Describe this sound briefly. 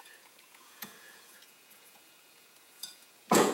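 A few faint metal clicks from a shotgun barrel's extractor being worked back in.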